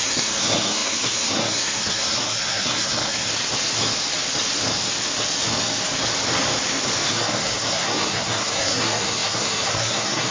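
Sheet-fed paper bag machine for shopping bags running: a steady loud hiss with a faint rapid mechanical rattle underneath.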